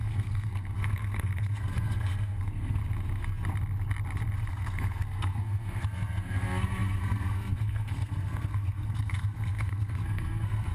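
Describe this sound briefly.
Rally car engine running hard, heard from inside the cockpit, with revs rising and falling as it changes gear along a gravel stage.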